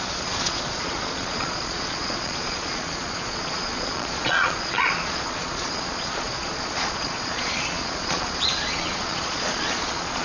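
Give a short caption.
Steady high-pitched insect chirring in the background.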